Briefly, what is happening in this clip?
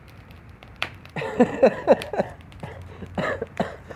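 A man's wordless vocal sounds.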